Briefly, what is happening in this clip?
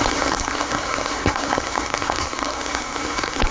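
No recorded sound, only the surface noise of a silent film transfer: steady hiss with scattered clicks.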